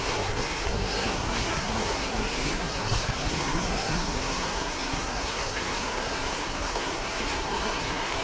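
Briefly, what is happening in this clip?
Wind noise on the microphone of a camera carried on a moving bicycle: an uneven low rumble under a steady hiss.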